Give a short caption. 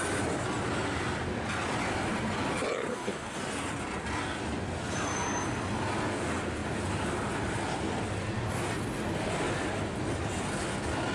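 Coal hopper cars of a slow freight train rolling past close by, their wheels rumbling and clattering steadily on the rails, with a few brief high wheel squeals.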